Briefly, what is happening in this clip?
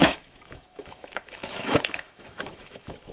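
Cardboard shipping box being pulled and torn open by hand: a run of crackling, crinkling handling noises.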